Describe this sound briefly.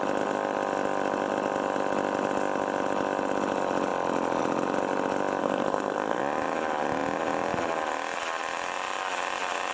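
Remington Super 754 two-stroke chainsaw running steadily on choke.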